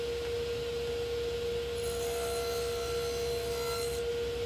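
Table saw running with a steady tone, cutting shallow grooves in thin wooden box sides fed across with a push block. A faint cutting hiss comes in from about two to four seconds in.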